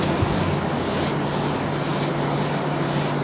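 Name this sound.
whiteboard eraser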